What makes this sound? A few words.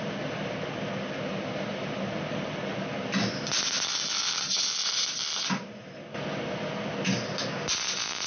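MIG welder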